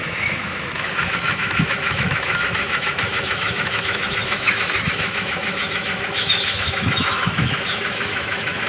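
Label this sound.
locomotive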